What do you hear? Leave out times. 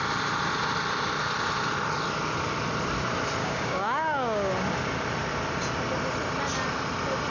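A motor on a water tanker truck running steadily, with a constant drone and several held tones; the onlookers take it to be the pump sending water to the hose. Water hisses from the hose spray onto the plants.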